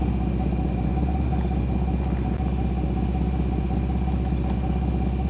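A steady low mechanical rumble with a faint high hum over it, cutting off abruptly at the end as the recording stops.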